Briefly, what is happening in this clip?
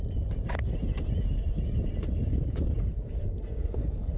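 Wind rumbling on the microphone, with rustling and scattered clicks and knocks from a jacket, gloves and a spinning reel being handled right against it while a fish is played on the rod.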